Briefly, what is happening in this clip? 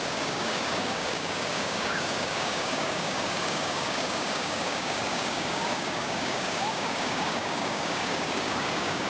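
Waterfall and its stream cascading over rocks: a steady, even rush of falling water.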